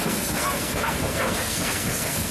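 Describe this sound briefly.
BR Standard Class 9F 2-10-0 steam locomotive running slowly past on its own, with steam hissing and its wheels and running gear clattering.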